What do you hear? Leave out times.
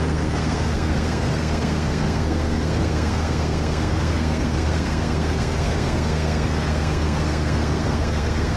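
Light single-engine airplane in flight: the steady drone of its piston engine and propeller under a rush of wind noise.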